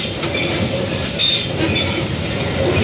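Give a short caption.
Freight train of open-top wagons rolling past close by: a steady rumble of steel wheels on the rails with a high, wavering wheel squeal and the odd clack.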